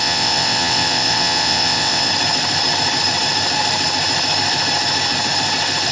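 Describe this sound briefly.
Stuart No. 9 single-cylinder model steam engine running steadily under steam, warmed up with its drain cocks shut: a steady hiss and mechanical running noise.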